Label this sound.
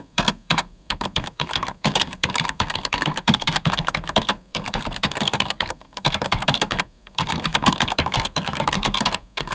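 keyboard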